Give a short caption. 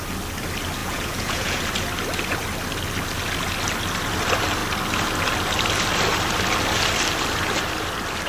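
Sea water splashing and sloshing around people swimming and wading through the shallows with heavy rucksacks.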